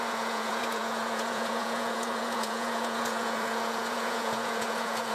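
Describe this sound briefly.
Electric hot-air popcorn maker running: a steady motor hum and rush of blown hot air, with many light ticks of kernels popping and popcorn dropping out of the chute into a plastic bowl.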